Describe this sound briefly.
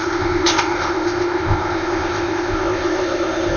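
Steady hum of a MultiPro inverter welding machine idling with its cooling fan running, carrying one steady mid-pitched tone.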